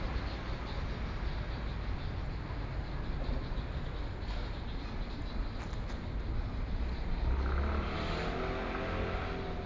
walking in the Street, Traffic Sound, Sound from construction
Kaohsiung City, Taiwan, 14 May